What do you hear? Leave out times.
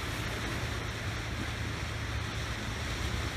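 Marine daylight distress smoke signal burning, a steady hissing rush as it pours out orange smoke, with wind rumbling on the microphone.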